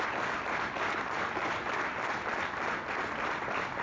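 Large conference audience applauding loudly, the clapping pulsing in an even rhythm of about three claps a second.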